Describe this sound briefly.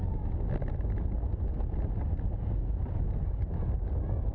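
Velomobile rolling over city paving, a steady rumble of road noise carried through its shell, with wind on the microphone.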